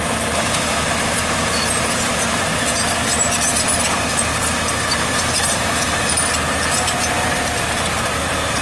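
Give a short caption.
Caterpillar 977L Traxcavator tracked loader's diesel engine running steadily under load as the machine drives, with scattered clicks from the machine throughout.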